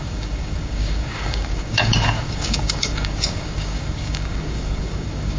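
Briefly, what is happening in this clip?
A few faint clicks and taps of chopsticks against porcelain dishes at a meal.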